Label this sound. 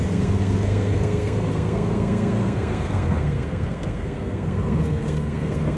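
car engine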